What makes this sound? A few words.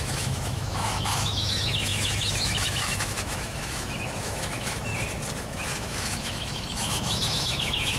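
paper towel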